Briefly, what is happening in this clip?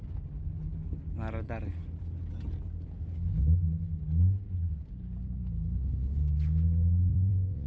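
Volkswagen Bora's engine and road rumble heard inside the cabin while driving.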